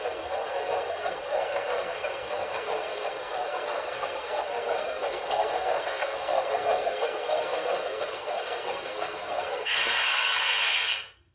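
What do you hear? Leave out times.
New Bright Holiday Express toy train running fast around its track: a steady motor drone with fine clicking from the wheels.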